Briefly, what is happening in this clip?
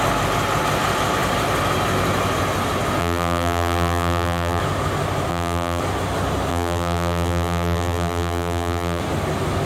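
Diesel-electric train pulling out at low speed.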